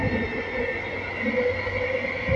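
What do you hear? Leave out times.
Singapore MRT train running between stations, heard from inside the carriage.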